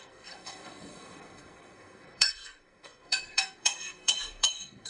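A metal utensil clinking against the rim of a ceramic bowl of coleslaw while serving. There is one sharp clink about halfway through, then a quick run of about six more, roughly three a second, each with a short ring.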